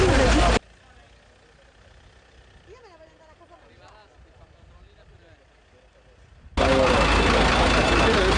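Outdoor hubbub of people talking over a running vehicle engine, which cuts out abruptly about half a second in, leaving near silence for some six seconds, then resumes just as abruptly.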